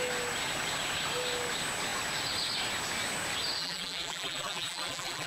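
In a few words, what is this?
bird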